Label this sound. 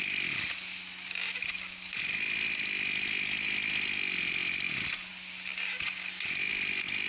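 brush cutter engine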